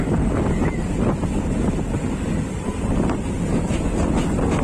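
Steady wind buffeting the microphone, a dense low rumble with no clear pitch.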